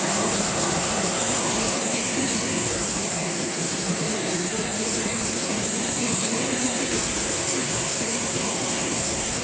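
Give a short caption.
Waterfall and stream water rushing over boulders in a steady, unbroken wash of noise, with a steady high hiss on top.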